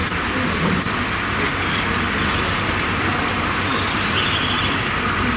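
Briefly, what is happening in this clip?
A few short, very high bird chirps.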